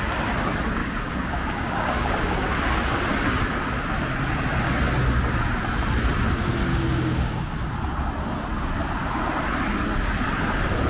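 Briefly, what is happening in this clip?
Steady road traffic, cars passing one after another.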